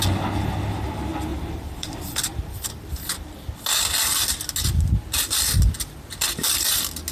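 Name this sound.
rake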